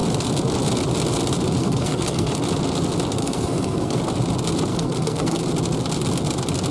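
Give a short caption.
Heavy rain pattering on the windscreen and roof of a moving Renault ZOE electric car, heard from inside the cabin with steady wet-road noise beneath. No engine sound: the car is electric.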